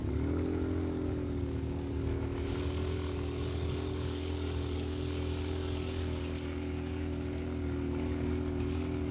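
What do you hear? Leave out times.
Quad bike engine running at steady throttle.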